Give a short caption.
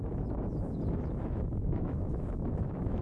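Wind buffeting the microphone: a loud, steady rumbling noise that eases briefly a few times.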